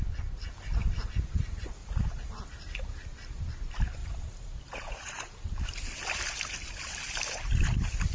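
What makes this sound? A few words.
water splash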